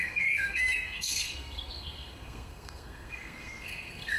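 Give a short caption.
A songbird singing in spring woodland.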